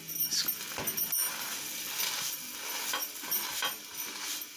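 Scattered light clicks and knocks from an iron griddle (tawa) and utensils, about half a dozen over a few seconds, as a kulcha is pressed down by hand on it, over a faint sizzle of butter on the low-heated pan.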